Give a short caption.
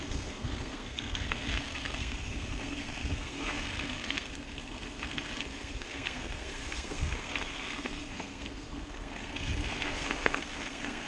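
Mountain bike riding on a dirt singletrack trail: tyres rolling over the ground and the bike rattling, with a few sharp knocks over bumps and wind on the microphone.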